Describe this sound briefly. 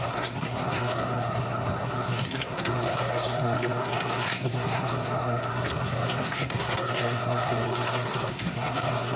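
Electrolux top-load washing machine agitating a load of towels in water: a steady motor hum with water sloshing.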